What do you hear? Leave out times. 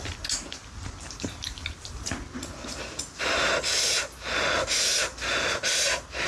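Close-up eating sounds of a person chewing and sucking meat off a pork back-bone from gamja-tang.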